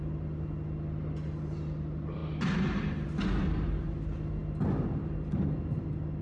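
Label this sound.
silo unloader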